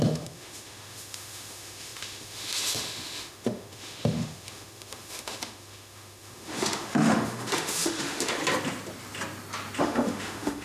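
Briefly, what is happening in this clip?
Wooden handling sounds: a box lid and a drawer being opened and moved, making a series of separate knocks and scrapes.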